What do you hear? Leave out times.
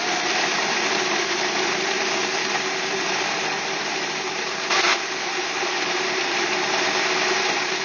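Steady road noise heard from inside a car driving on a rain-wet highway: tyre rush and rain on the car over a low engine hum.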